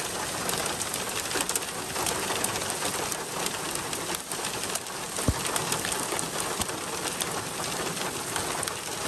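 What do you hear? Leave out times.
Heavy rain mixed with hail pelting the ground: a dense, steady hiss with many small ticks.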